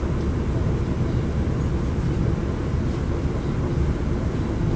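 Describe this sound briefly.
Steady cabin noise aboard a 2010 NABI 40-SFW transit bus under way: its Cummins ISL9 diesel engine running at a steady pace with tyre and road noise, heard from a seat toward the back of the bus.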